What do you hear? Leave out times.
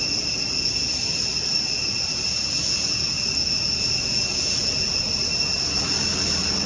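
Steady high-pitched insect drone, typical of cicadas, over a low rumble.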